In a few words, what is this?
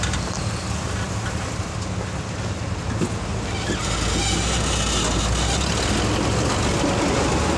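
vehicle engine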